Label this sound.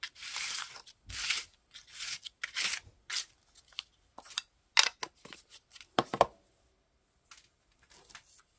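paper rubbing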